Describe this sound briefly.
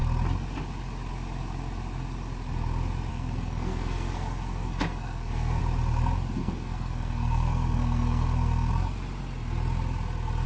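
JCB 3DX backhoe loader's diesel engine running, revving up and easing back again and again as the loader arms are worked.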